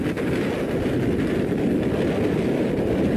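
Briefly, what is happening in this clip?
Strong blizzard wind buffeting the microphone: a steady, low rushing noise.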